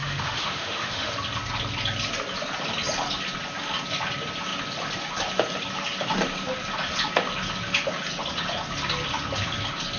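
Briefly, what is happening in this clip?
Small, faint clicks and rattles of lead air-rifle pellets being picked from a metal pellet tin and pushed one by one into a Marauder rotary magazine, over a steady hiss with a faint high hum.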